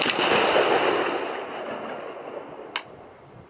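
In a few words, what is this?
rifle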